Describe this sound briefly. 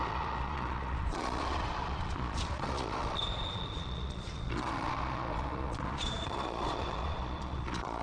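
Tennis rally.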